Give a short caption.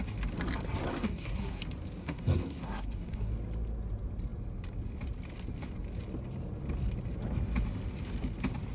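Four-wheel drive heard from inside the cabin on a bumpy sandy bush track: steady engine and tyre rumble with loose items rattling.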